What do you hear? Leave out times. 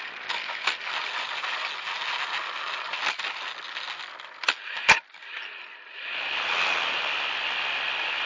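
A HobbyZone Super Cub RC plane's electric motor and propeller heard from its onboard camera during a landing on pavement. A steady whine gives way to a run of clicking and rattling as the plane touches down.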